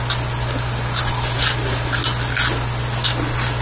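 Short, crisp crunches at uneven intervals as Cheezels, a crunchy cheese-flavoured corn snack, are bitten and chewed.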